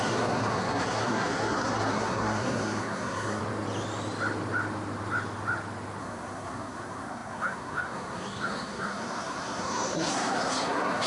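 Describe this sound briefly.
Electric RC truck with a brushless motor driving off across grass, its motor and drivetrain hum slowly fading.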